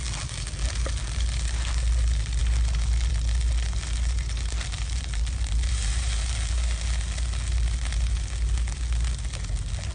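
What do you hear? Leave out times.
Spice paste sizzling as it fries in a metal wok on a portable gas stove.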